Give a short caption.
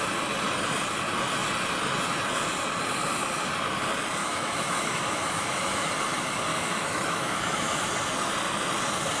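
Hand-held propane torch burning with a steady, even hiss. Its flame is heating a metal part to expand its bore for a shrink fit.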